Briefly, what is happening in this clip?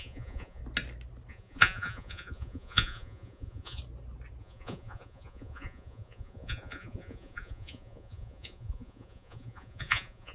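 Close-up chewing of soft breakfast food (waffle, eggs, hash browns), with a sharp click now and then as a metal fork taps and scrapes a glass plate.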